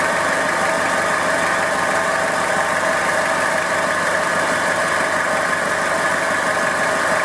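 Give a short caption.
Toyota Hilux 5L four-cylinder diesel engine idling steadily, carrying a noise that the owner suspects comes from the alternator.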